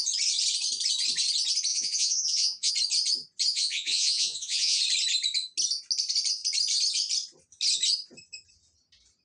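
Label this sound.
lovebird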